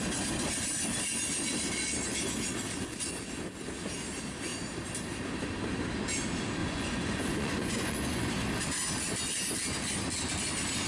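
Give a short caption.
Freight train's tank cars and an open hopper car rolling past, steel wheels rumbling and clacking over the rail joints, with a thin high wheel squeal at times.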